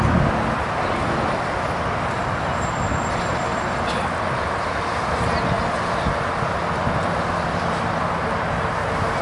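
Steady hum of freeway traffic on a long elevated bridge, an even wash of tyre and engine noise without breaks.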